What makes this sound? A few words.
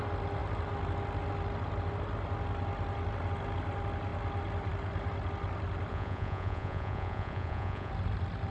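tractor engine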